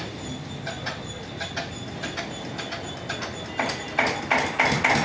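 A 24 HP water-cooled twin-cylinder diesel engine on a 15 kVA single-phase generator, cranked by hand with a regular clicking that quickens, then catching about three and a half seconds in and running steadily with a fast beat.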